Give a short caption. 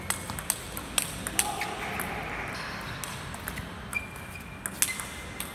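Table tennis rally: the plastic ball clicking off the rackets and the table in an irregular run of sharp knocks, with a few brief high squeaks from shoes on the sports floor.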